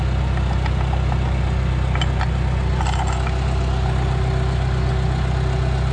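John Deere crawler dozer's diesel engine idling steadily, with a few light clinks of a steel log chain being handled about two and three seconds in.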